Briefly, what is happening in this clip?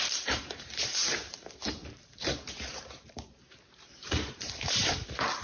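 Glossy slime being kneaded, stretched and squeezed by hand: irregular sticky clicking and crackling as it folds and its air pockets pop.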